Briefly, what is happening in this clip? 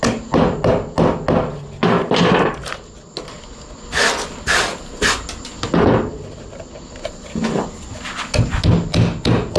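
Hammer striking the thin wafers of wood left between saw kerfs in a notch cut into a 4x4 post, knocking them out: an irregular series of sharp knocks, some in quick runs and some alone.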